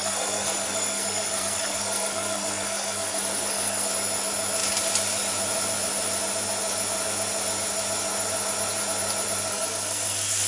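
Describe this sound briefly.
Hoover Nextra front-loading washing machine running between the wash and the first rinse: a steady low pump hum with a thin motor whine slowly rising in pitch.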